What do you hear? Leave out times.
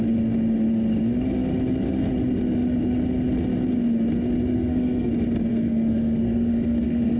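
Radio-controlled Zlin Z50 model plane's .46-size engine running at a low taxi throttle, with a couple of short blips.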